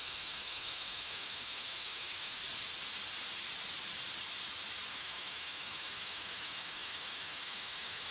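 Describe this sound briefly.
Steady loud hiss of compressed air-assist blowing from the nozzle of a 150 W CO2 laser head as it cuts through 18 mm birch plywood.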